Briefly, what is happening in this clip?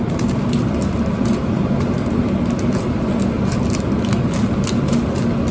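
Small plastic seasoning sachets from instant noodle cups crinkling as they are torn and squeezed out, in scattered short crackles over a steady low hum.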